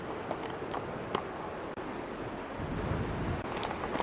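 Steady rushing noise of a heavy thunderstorm, with a few sharp ticks scattered through it and a short low rumble about three seconds in.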